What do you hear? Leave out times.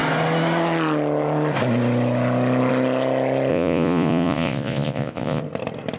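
Rally cars passing at speed, their engines revving up through gear changes; the first is a Mitsubishi Lancer Evolution.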